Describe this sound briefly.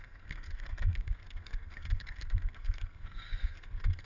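Bicycle rattling and clattering as it rolls over a rough, stony mountain path, with irregular low thumps from the bumps and wind buffeting the microphone.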